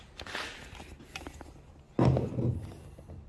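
Shuffling and light handling noises with a few small clicks, then one sudden loud, low thump about one and a half seconds in that dies away within about half a second.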